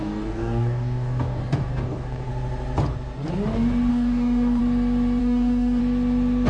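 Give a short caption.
New Way Mamba automated side-loader garbage truck: the engine revs up and holds a steady higher pitch as the hydraulic arm lifts and tips a cart.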